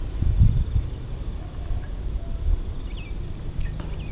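Wind rumbling on the microphone over a steady, high-pitched insect drone, with a few faint short chirps in the middle.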